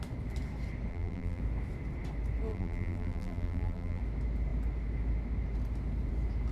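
Passenger cabin of an N700S Shinkansen train under way: a steady low rumble of wheels and running gear with a thin, steady high whine above it, growing slightly louder.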